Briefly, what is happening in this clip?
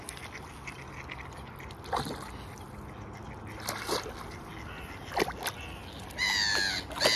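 Waterfowl calling.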